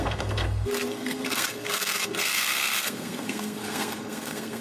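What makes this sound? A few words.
sewing machine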